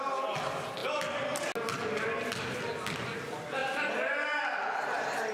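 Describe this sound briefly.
Basketball game sound in a gymnasium: a basketball bouncing on the hardwood floor amid players' indistinct shouts and talk.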